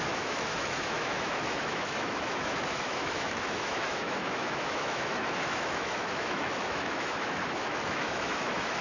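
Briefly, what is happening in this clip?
Steady rush of wind over the microphone of a helmet-mounted camera on a motorcycle ridden at about 90 km/h, drowning out any engine note.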